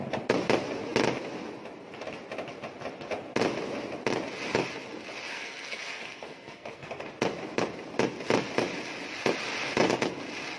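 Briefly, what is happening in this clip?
Many aerial fireworks going off at once.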